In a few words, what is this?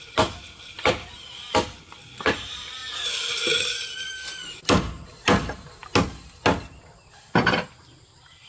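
machete chopping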